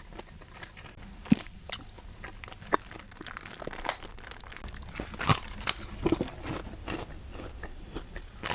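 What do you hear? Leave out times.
Close-miked chewing and crunching of fried chicken and rice.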